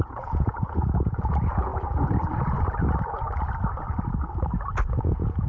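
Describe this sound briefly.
Muffled underwater sound from a camera held below the surface in shallow surf: a steady low churning rumble of moving water, with a few sharp clicks now and then.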